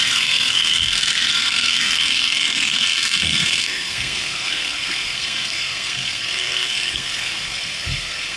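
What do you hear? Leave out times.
Cordless electric dog clipper running with a steady buzz as it shaves through a Bichon Frise's long, overgrown coat.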